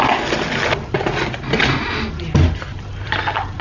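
A cardboard shipping box being pulled open and handled, with irregular scraping and rustling of the cardboard and a sharp knock about two and a half seconds in.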